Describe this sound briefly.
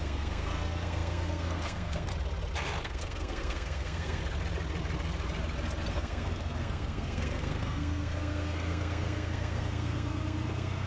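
UTB Universal 445 DT tractor's diesel engine running loud, heard from inside its cab while driving, its note stepping up and down a few times as the speed changes.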